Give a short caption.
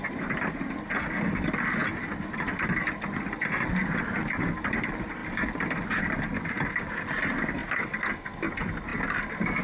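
Underwater sound inside a submerged crab pot.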